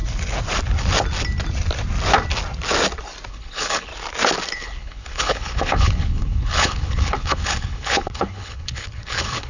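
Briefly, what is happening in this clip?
Cleaver shredding a head of raw cabbage on a wooden chopping block: an irregular run of crisp chops, each cut crunching through the leaves and knocking into the wood.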